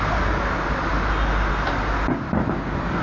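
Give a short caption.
Fireworks shells bursting in the air.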